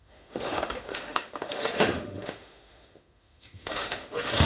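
Handling noise: brown paper rustling and a steel bracket with loose bolts knocking as they are picked up, in two spells with a few sharp clinks.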